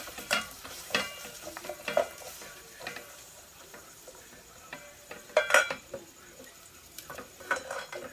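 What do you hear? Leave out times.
Onion and garlic sizzling in oil in a rice cooker's inner pot, stirred with a plastic rice paddle that scrapes and knocks against the pot at an irregular pace.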